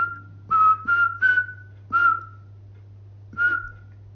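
A string of seven short whistled notes, each starting sharply and fading quickly, all at much the same pitch except the last, which is higher. A faint steady low hum runs underneath.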